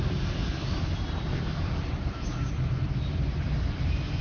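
Steady low rumble and hiss of background noise, with no distinct sound from the clock circuit.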